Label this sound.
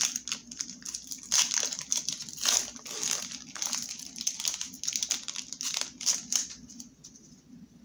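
foil wrapper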